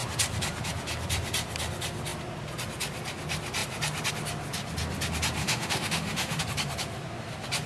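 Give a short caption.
Orange rind being zested on a flat stainless-steel hand grater.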